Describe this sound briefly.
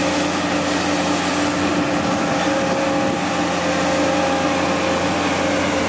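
Komatsu PC200 hydraulic excavator working, its diesel engine running steadily under load with a constant whine as the boom and bucket dig through refuse; a few knocks.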